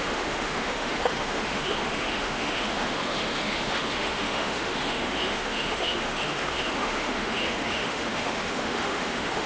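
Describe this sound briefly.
Katiki waterfall: water cascading down a rock face, a steady rushing noise, with series of short high chirps heard over it at times.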